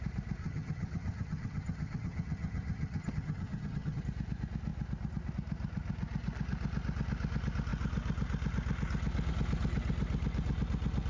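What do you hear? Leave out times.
Suzuki Marauder's V-twin motorcycle engine running on its first start, with a fast, even exhaust beat.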